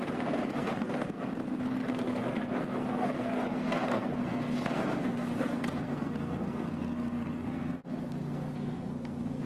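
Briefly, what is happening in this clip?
Caterpillar 320 hydraulic excavator's diesel engine running steadily under load, with scattered crunching and clatter of sheet metal and debris as its bucket tears down a barn roof.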